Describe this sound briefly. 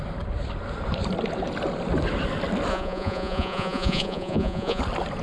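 Water and wind noise around a fishing kayak, with scattered small knocks and clicks.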